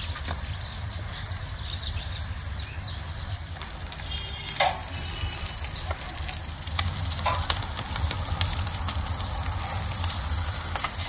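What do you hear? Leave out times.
Kokorec, lamb intestines, sizzling as it cooks, with scattered sharp crackles.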